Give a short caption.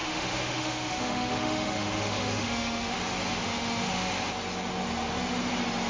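Sawmill band saw running and ripping a long wooden plank lengthwise, a steady loud machine noise.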